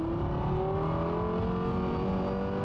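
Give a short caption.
Lexus LFA's 4.8-litre V10, heard from inside the cabin, revving up through a gear under acceleration.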